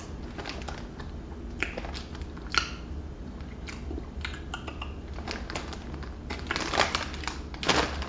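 Scattered crinkling of a plastic snack bag being handled, thickest around six and a half to seven and a half seconds in, with faint crunching of cheese puffs being chewed.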